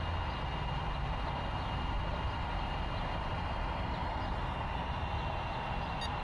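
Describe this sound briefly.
Steady low background rumble with hiss, unchanging throughout, with a faint thin high tone over it.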